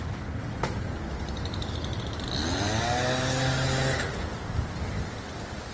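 Steady rumble of street traffic. About two and a half seconds in, a vehicle engine revs up in pitch and holds steady for about a second and a half before fading back into the traffic.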